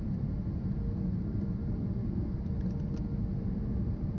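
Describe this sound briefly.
Steady cabin noise of a jet airliner in flight on its descent: an even rumble of engines and rushing air.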